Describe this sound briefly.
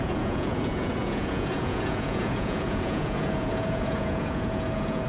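A train running.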